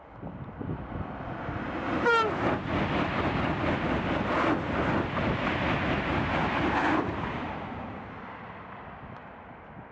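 TGV-family high-speed train passing at speed: the rush of wheels and air swells, stays loud with a quick run of knocks as the wheelsets go by, then fades away as the train recedes. A brief falling tone sounds as the noise builds.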